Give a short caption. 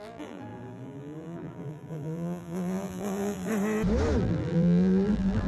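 Sportbike engine revving up and down while the motorcycle is held in a wheelie, its pitch rising and falling.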